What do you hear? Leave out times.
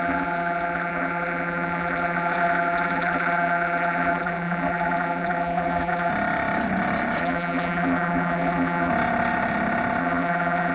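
John Deere excavator's diesel engine running steadily, a constant mechanical hum with several held tones.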